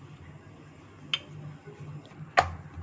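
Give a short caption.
Hands working thin dough wrappers on a wooden board: a few sharp taps and clicks.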